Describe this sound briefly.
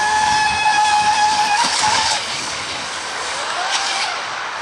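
Radio-controlled speedboat's motor running at speed.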